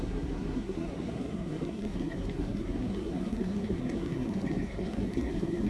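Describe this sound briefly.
Electric kettle heating water toward the boil: a steady rushing, bubbling noise with a low hum.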